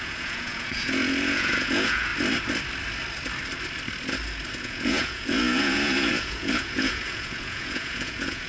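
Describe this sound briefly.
KTM 250 XC two-stroke dirt bike engine revving in repeated surges as it is ridden through a rough wooded trail. Knocks and rattles come from the bike over the ground.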